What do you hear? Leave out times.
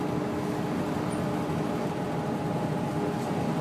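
Cabin sound of a NABI 40-LFW bus under way: its Cummins ISL-G natural-gas inline-six and Allison B400R automatic transmission running at a steady pace, a steady whine over road noise.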